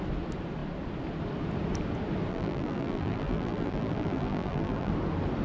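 Steady rain falling on a lake's surface, an even low rushing with a few faint high ticks.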